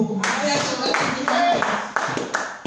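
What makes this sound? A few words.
clapping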